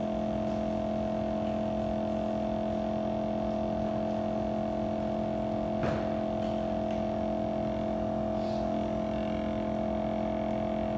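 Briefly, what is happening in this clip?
Steady electrical hum made of several even tones, with a few faint light clicks of small tools now and then.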